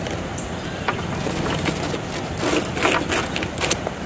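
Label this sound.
outdoor ambience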